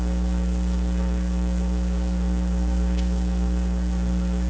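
Steady electrical mains hum with a layer of hiss, made of many fixed tones stacked over a low drone; a faint tick about three seconds in.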